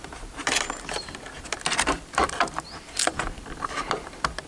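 Small irregular plastic clicks, taps and rustling as fingers handle wiring and plug connectors inside an open car door-mirror housing. One sharper click comes about four seconds in.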